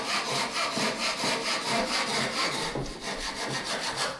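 Hand saw cutting through the end of a wooden boat rail in quick, even back-and-forth strokes, trimming the excess flush at the transom; the sawing stops near the end.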